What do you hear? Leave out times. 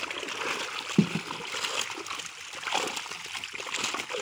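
A net full of live fish thrashing and splashing in shallow water, an irregular churn of many small splashes as a basket is dipped in among them.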